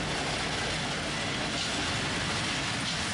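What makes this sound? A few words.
freight train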